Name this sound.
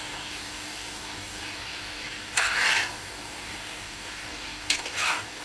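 stirring pan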